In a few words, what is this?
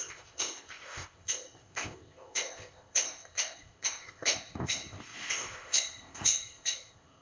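cable stripping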